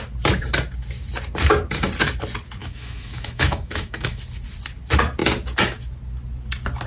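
An oracle card deck being shuffled by hand: a run of soft, irregular card slaps and riffles that thin out and stop near the end.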